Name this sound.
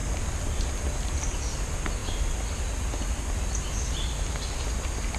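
outdoor ambience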